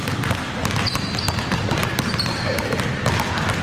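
Several basketballs dribbled at once on a hardwood gym floor, a busy stream of overlapping bounces, with short high sneaker squeaks a few times as players cut and stop.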